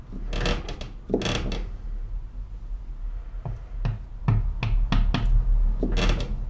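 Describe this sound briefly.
Wooden-block rubber stamp being pressed and knocked onto a paper planner page on a tabletop: a run of irregular wooden knocks and short scuffs.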